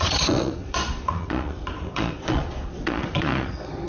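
Light metal clicks, about three a second, as the socket and extension bar are worked onto the scooter's flywheel nut. Right at the end a sharp knock, then a cordless impact wrench starts hammering at the reverse-threaded flywheel nut.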